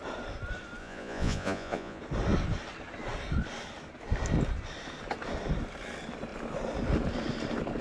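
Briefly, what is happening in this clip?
Electric mountain bike descending a rocky trail: wind rushing over the camera microphone, tyres rolling over dirt and stones, and frequent knocks and rattles from the bike as it hits rocks and roots.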